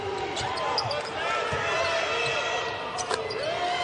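Basketball being dribbled on a hardwood court during live play, a few separate bounces, with voices calling out in the arena.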